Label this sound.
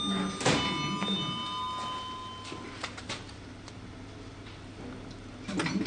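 lift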